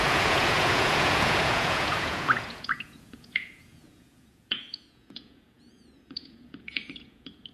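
A waterfall's steady rushing roar, which fades away about two and a half seconds in. After that it is much quieter, with sparse faint high chirps and clicks.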